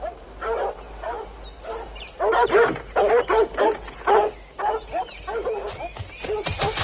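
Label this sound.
dog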